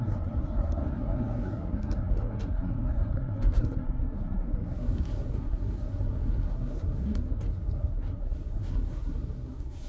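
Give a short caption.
Mercedes-Benz Sprinter City 45 minibus heard from inside while driving: a steady rumble of the diesel engine and road noise, its pitch drifting gently up and down with speed.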